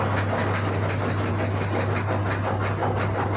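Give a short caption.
A machine running steadily: a constant low hum with a fast, even clatter.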